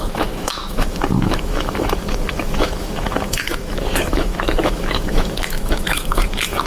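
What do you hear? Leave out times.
Close-miked eating of a whole fish in chili sauce: biting and chewing with many small crunches and clicks, without a break.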